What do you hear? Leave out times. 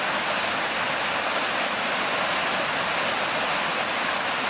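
Creek water rushing over a low rock ledge in a small cascade, a steady, unbroken rush of white water.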